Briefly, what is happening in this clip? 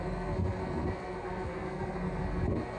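An engine idling steadily while a field cultivator's wings fold up hydraulically. Several sharp metal clanks and knocks come from the cultivator's steel frame, a cluster of them near the quarter mark and single ones later.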